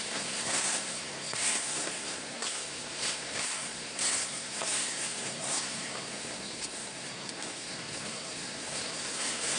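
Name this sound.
insect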